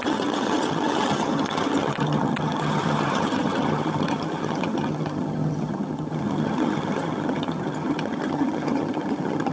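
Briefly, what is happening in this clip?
Heavy rain of a hailstorm pouring steadily, with a steady low hum underneath and a few sharp clicks of hailstones striking, scattered through it.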